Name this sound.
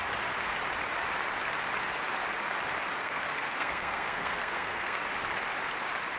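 audience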